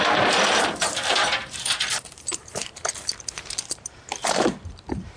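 Steel chain and rigging on a log-loading arch rattling and clanking, starting with a sudden loud clatter that jingles on for a couple of seconds, then scattered clicks and another short rattle near the end.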